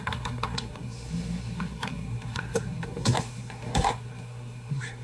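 Typing on a computer keyboard: a quick run of keystrokes at the start, then scattered keystrokes with a couple of louder clacks around the middle, over a steady low hum.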